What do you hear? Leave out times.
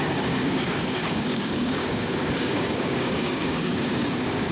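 Passenger coaches of a sleeper train passing close by at speed: a steady, loud noise of wheels running on the rails.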